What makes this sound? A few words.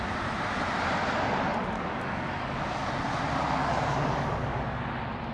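road traffic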